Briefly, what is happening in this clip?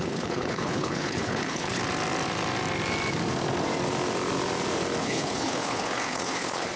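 Several racing lawn mowers' small engines running hard around a dirt oval, their pitch rising and falling as they speed up and slow through the turns.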